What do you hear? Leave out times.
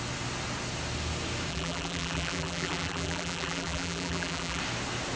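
Handheld propane torch flame hissing steadily while heating a jumper-cable terminal held in a vise.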